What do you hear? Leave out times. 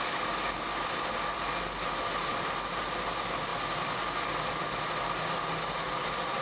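Wind rushing over a hood-mounted camera in a waterproof case as a Pontiac Fiero laps at track speed.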